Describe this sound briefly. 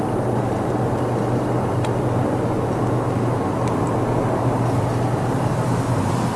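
Steady low hum and rumble inside an enclosed Ferris wheel gondola.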